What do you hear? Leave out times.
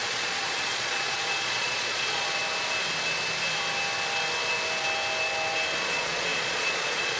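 O-gauge model trains running on three-rail track: a steady rushing rumble of metal wheels rolling on tubular rail, with a thin high whine held through most of it.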